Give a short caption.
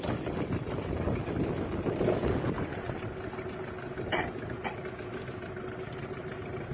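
Motorboat engine running, with wind buffeting the microphone.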